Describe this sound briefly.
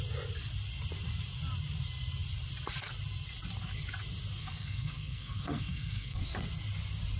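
Steady high-pitched insect chorus, with a few light knocks and clicks of bamboo pieces being handled and fitted.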